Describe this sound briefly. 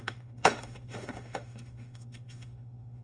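Perforated cardboard door of an advent calendar being pushed in and torn open: a few sharp cracks and rips.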